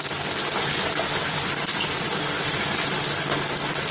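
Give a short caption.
Vegetable manchurian balls deep-frying in hot oil in an iron kadhai: a steady bubbling sizzle with a few faint pops.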